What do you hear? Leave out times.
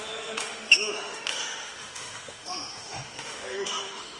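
Badminton practice on an indoor wooden court: irregular sharp racket hits on shuttlecocks, footsteps and sneaker squeaks, echoing in a large hall.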